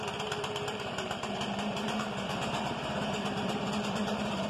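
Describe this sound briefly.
Stihl BR 600 backpack leaf blower's 4-MIX engine idling steadily while the blower sits on the ground.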